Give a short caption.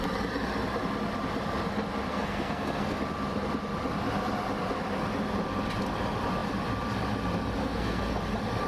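Steady engine and road rumble heard inside a moving car driving alongside a Tatra KT4D tram.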